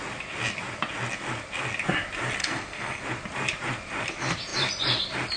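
Riser tube and head of a water deioniser vessel being twisted back and forth and pushed down into dry mixed-bed ion-exchange resin beads: faint, repeated scraping and crackling, a few strokes a second.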